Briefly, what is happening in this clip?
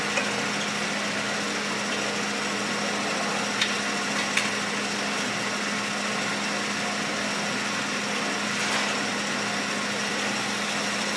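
Metal-spinning lathe running with a steady hum while a hand spinning tool is pressed against the revolving sheet-metal dome, scraping on the metal. A few sharp clicks come through.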